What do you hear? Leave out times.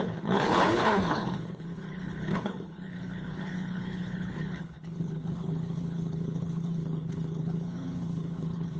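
Motorcycle engine idling through an aftermarket slip-on silencer, with the throttle blipped into short revs several times.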